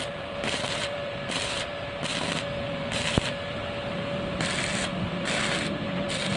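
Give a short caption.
Stick (arc) welding on steel: the electrode arc crackles and sizzles in irregular bursts, over a steady hum that starts as the arc is struck and holds throughout.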